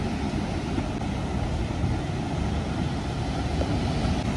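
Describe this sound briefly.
Strong coastal wind buffeting the microphone as a steady low rumble, mixed with the rush of surf from the sea below.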